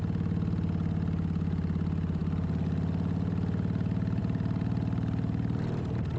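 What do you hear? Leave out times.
Harley-Davidson Fat Bob's Milwaukee-Eight 114 V-twin running through an aftermarket Vance & Hines full exhaust system, holding a steady, deep engine note.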